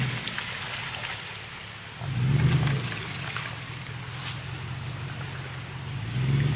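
A 4x4 SUV's engine working in bursts of throttle as it climbs through deep mud: a short rev about two and a half seconds in and a longer, louder push near the end. Under it, a steady hiss of the tyres churning wet mud and water.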